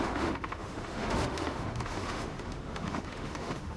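Wind buffeting the microphone of a mast-mounted camera on a sailing yacht under way: an uneven rushing noise with a lumpy low rumble and scattered clicks.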